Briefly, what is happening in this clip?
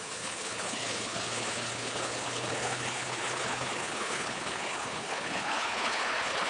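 Heavy diesel trucks passing on a busy road: engines running with tyre and road noise.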